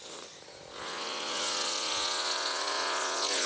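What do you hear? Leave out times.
Nitro RC motorbike's small two-stroke glow engine (an OS 20 aircraft engine) running hard, with a dense, rapid, muffled buzz.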